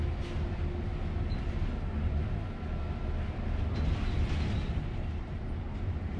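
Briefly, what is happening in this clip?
Road and engine noise heard inside a moving car: a steady low rumble.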